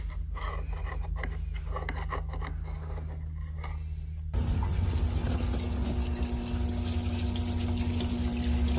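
A metal tool scraping sludge out of a Scania oil centrifuge's rotor bowl, in short scrapes and clicks. About four and a half seconds in, this gives way to a parts washer running, its pump humming and solvent splashing steadily from the nozzle over the parts.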